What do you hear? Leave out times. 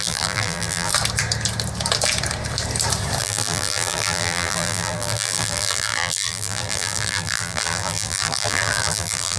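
Blue protective plastic film being peeled off the sheet-aluminium hopper panels of a grain mill.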